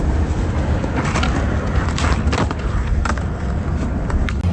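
Skateboard on concrete: the wheels rolling with a steady low rumble, and several sharp clacks of the board striking the ground during kickflip attempts, the loudest about two and a half seconds in.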